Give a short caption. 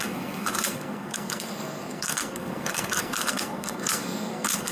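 A 3x3 speedcube's layers being turned fast, giving clusters of rapid plastic clicks and clacks.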